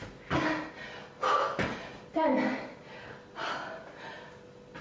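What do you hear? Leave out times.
A woman breathing hard after a hard interval set.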